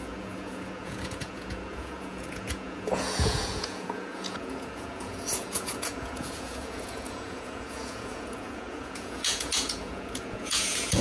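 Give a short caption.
Handheld butane torch.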